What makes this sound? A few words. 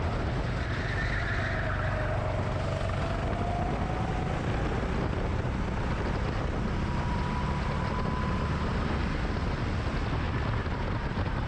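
motorcycle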